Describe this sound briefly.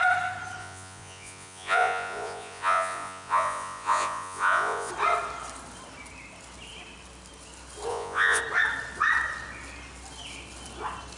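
A dog barking repeatedly.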